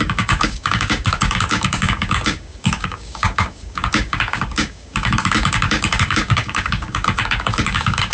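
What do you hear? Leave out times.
Typing on a modded FL-Esports MK870 mechanical keyboard fitted with Aquaking V3 switches and Keysterine keycaps: quick, continuous keystroke clicks, with a few brief pauses.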